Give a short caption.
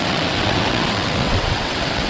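Waterfall heard up close, near enough to throw spray: a steady, unbroken rush of falling water.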